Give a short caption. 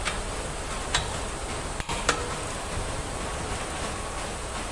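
Hand tools clinking and knocking on the metal fittings of a Kaiser rotary screw compressor's oil tank cover as it is taken apart. Scattered sharp clicks.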